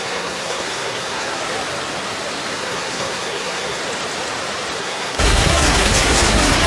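Floodwater of a swollen river rushing past, a steady wash of noise. About five seconds in it cuts abruptly to a much louder, deeper rushing noise.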